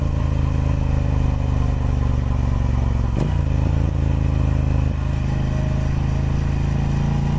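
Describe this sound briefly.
Triumph Speed Twin 1200's parallel-twin engine through its stock exhaust, heard from on the moving bike.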